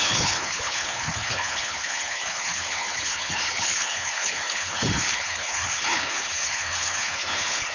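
Shallow river water running over rocks: a steady, even rushing hiss.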